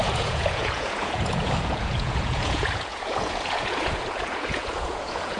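Wind buffeting the microphone over small waves lapping in shallow sea water; the low rumble eases about three seconds in.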